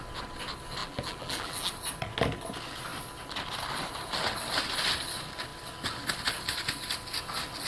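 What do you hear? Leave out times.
Rustling and brushing of a large sheet of pleated polyester fabric as hands slide over it and smooth it flat on a worktable, with scissors trimming its edges.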